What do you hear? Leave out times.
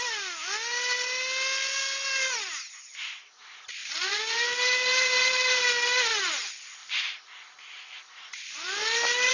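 Electric random orbital sander switched on and off several times: its high whine rises as the motor spins up, holds steady and falls away as it stops.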